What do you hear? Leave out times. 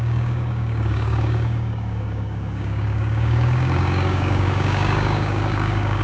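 Tractor engine running hard under a full load of corn sacks, close to its upright exhaust pipe. Its speed rises and falls again and again as the throttle is worked.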